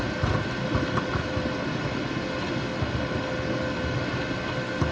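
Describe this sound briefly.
ROPA sugar-beet cleaning loader running steadily as it loads beets from a clamp into a truck: a constant engine and conveyor drone with a steady whine over it, and a few small knocks.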